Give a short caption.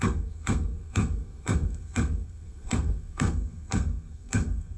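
Claw hammer striking nails into a wooden roof timber.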